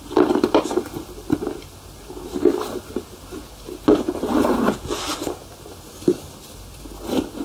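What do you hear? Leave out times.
Shoe polishing by hand: irregular rubbing and brushing strokes on leather, with scattered light clicks.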